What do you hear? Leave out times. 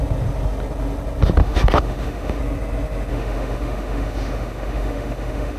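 Handling knocks from the camera and picture book.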